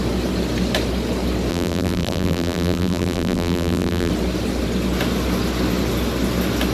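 Steady low hum with a faint even hiss, broken by a few soft, brief clicks.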